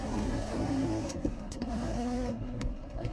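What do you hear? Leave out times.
Rally car engine heard from inside the cabin, accelerating hard through the gears: the pitch climbs, drops back at each upshift and climbs again.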